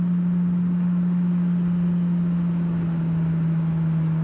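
An engine running steadily, a loud constant hum with no revving or breaks.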